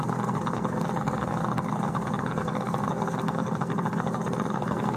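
Yamaha snowmobile engine running steadily at low speed as the sled pulls away slowly over the snow.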